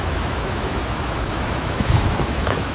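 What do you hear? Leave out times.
Steady background hiss.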